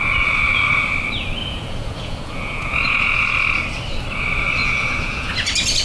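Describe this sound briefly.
A chorus of tree frogs calling.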